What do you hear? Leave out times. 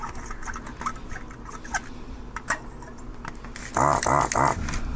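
Thin metal cleaning rod scraping and clicking as it is pushed through the nozzle of a Hakko FR-300 desoldering tool, clearing out solder.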